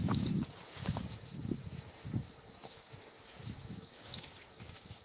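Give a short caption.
Steady, high-pitched chorus of insects chirring, from cicadas or crickets.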